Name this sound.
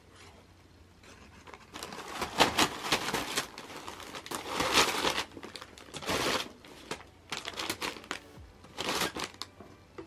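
paper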